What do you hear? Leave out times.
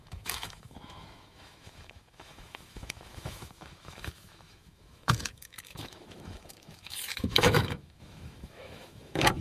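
Rustling of a sleeping bag and bedding inside a truck-bed camper shell as someone stirs and moves about, with scattered clicks and knocks.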